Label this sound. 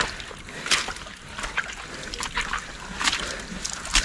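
footsteps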